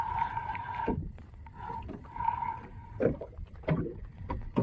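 Fishing reel winding in line with a steady whir that stops about half a second in and briefly comes back, followed by a few scattered knocks and taps.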